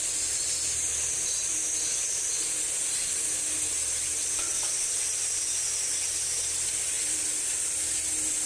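Steady, high-pitched outdoor drone of an insect chorus, unchanging throughout.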